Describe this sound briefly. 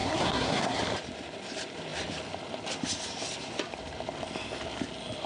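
Corn-husk-wrapped tamales being packed one by one into an aluminium steamer pot over boiling water: dry husks rustling and scraping.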